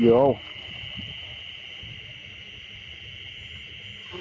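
Steady chorus of night insects, crickets, a continuous high-pitched trill that holds level throughout.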